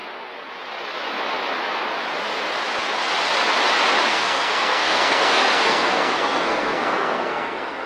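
Rushing noise without any pitch that fades in, swells to its loudest in the middle and eases off toward the end.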